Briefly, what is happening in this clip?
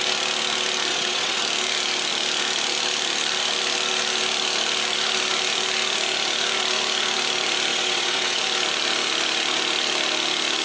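Garden tractor engine idling steadily.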